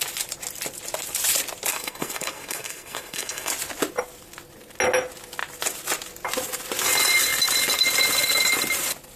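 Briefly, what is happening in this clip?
Glass jars clinking and knocking as they are set down on a stone countertop, with paper snack bags rustling. Roasted peanuts are poured from a paper bag into a glass jar.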